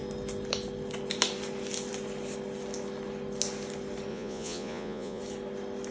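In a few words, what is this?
latex gloves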